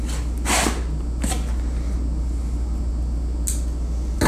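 A small knife slitting the packing tape on a cardboard box: a few short, separate cutting strokes, then a louder one near the end.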